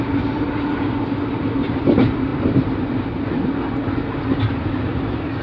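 Train running along the track: a steady rumble with a low hum, and a sharp knock about two seconds in.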